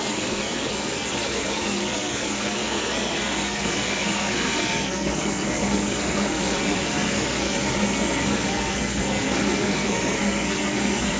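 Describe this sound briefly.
OYCM15C combined rice mill machine running steadily: a constant motor hum under an even rushing noise as rice moves through the mill.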